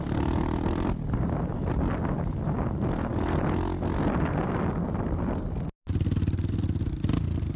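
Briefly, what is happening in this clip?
Small motorcycle engines running as the bikes ride over a rough dirt road, a steady engine hum under rough road and air noise.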